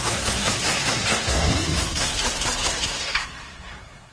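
Rapid rifle fire, shots following one another in a dense string, with a deeper rumble about one and a half seconds in. The firing stops suddenly about three and a half seconds in.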